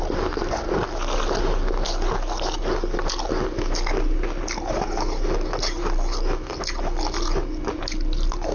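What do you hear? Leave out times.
A person eating fluffy shaved ice: many small, irregular crunches as mouthfuls are bitten and chewed.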